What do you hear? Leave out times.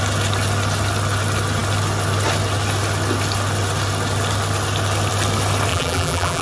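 Tomato sauce simmering in a stainless steel pot on the stove: a steady bubbling hiss over a low steady hum.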